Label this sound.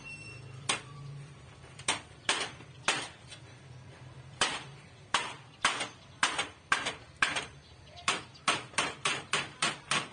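hammer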